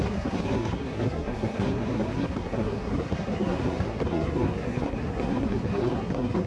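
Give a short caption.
Wooden-bodied passenger carriages of a steam-hauled train running along the track, heard from an open window: a steady rush of wheels on rail and passing air, with scattered clicks over the rail joints.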